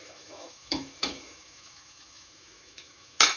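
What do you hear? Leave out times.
A metal utensil clinks and scrapes against a stainless steel pressure cooker pot in irregular sharp knocks as fried chicken pieces are lifted out onto a plate. Faint sizzling of the frying oil can be heard between the knocks.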